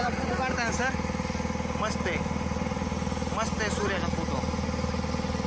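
A boat engine running steadily, a low even drone, with voices talking over it now and then.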